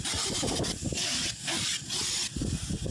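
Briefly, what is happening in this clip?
Grinding wheel working the helical lobes of a screw air compressor rotor under flowing coolant: a steady loud hiss with scattered ticks.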